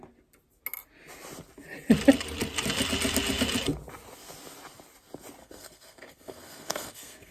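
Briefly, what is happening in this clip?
Sewing machine stitching the seam of a feather-filled cushion pad in several short runs.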